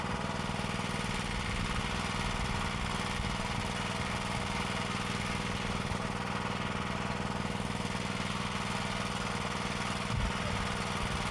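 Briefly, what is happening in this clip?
Homemade mini tractor's small engine idling steadily with a rhythmic knocking beat, with a few sharper knocks along the way.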